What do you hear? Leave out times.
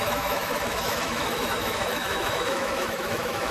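Steady drone of running machinery: a constant low hum with an even noise over it, no strokes or knocks.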